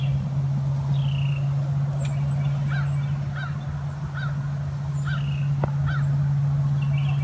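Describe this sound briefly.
Songbirds calling over and over, short falling whistles and quick trills, over a steady low hum that drops in pitch a few times.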